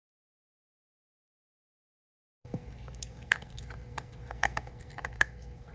Sound effects > Human sounds and actions
Eating An Ice Cube Original
eating-ice-cube, eating-ice-cubes, eating